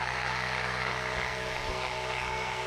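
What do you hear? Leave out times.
Hamron battery-powered portable compressor running steadily as it inflates an inflatable swimming arm float, a constant, even electric motor note.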